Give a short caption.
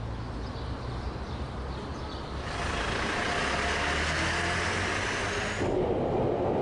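Metro train running, heard from inside the carriage.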